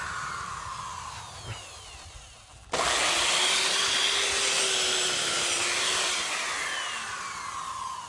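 Corded hammer drill with a foot-long masonry bit boring into rocky soil. It runs and slowly dies away, cuts in again suddenly about two and a half seconds in, runs loud for several seconds with its pitch sagging, then fades.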